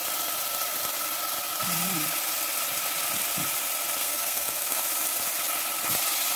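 Kimchi, onion and garlic frying in oil in a nonstick pot: a steady sizzling hiss with a thin steady whine beneath it. There is a short knock about five and a half seconds in as the kimchi is stirred.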